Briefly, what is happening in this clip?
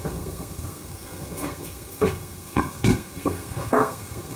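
A few faint, separate clicks and knocks as paint containers and art materials are handled.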